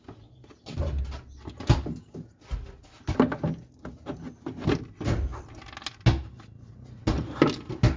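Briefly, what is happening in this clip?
Hand tools working on a Yamaha Rhino 450's engine: a steady run of metal clicks and clinks as the intake, exhaust and clutch cover are unbolted.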